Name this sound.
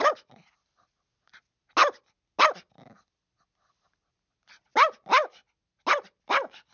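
dog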